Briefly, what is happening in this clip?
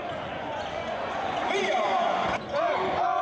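Live basketball game sound in a large arena: a basketball bouncing on the hardwood court, with indistinct voices of players and spectators echoing in the hall.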